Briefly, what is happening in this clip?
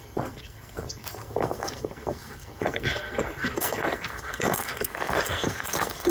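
Footsteps of a person and dogs crunching on a dry, stony dirt path as they pass close by, a run of scattered crunches and clicks.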